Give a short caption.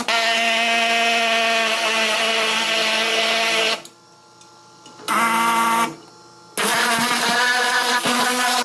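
Pressure washer running, its wand spraying a jet of water onto a bare cast-iron Chrysler 340 engine block to rinse off the alkaline degreaser, over a steady pump hum.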